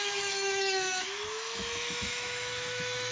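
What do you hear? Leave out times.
Dremel rotary tool with a cutting bit whining at high speed as it cuts through a C7 Corvette's quarter panel.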